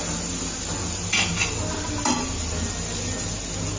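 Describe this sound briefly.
Wooden spatula stirring and scraping raw banana pieces in a nonstick frying pan, with a few sharp knocks of the spatula against the pan.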